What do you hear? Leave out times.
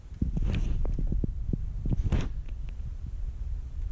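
Rubbing, knocks and a heavy low rumble of handling noise as a cardboard shoebox lid is taken off and the box handled with the camera jostling, with sharp clicks scattered throughout.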